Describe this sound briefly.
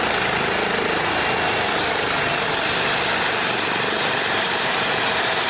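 Air ambulance helicopter's rotor and turbines running loudly.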